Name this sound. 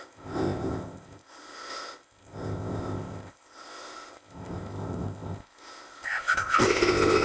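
motorcycle engine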